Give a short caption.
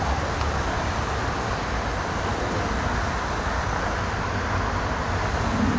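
Steady low rumble and hiss of a diesel freight locomotive approaching from a distance, heard over general city background noise.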